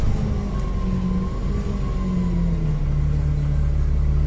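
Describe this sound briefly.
NefAZ-5299-40-52 city bus heard from inside the cabin.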